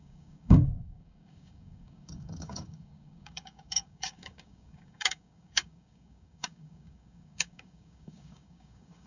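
The action of an 1884 Springfield trapdoor rifle being worked by hand to reload: about six sharp metallic clicks as the hammer is cocked and the hinged breechblock is opened and snapped shut. About half a second in comes a single dull thump, the loudest sound.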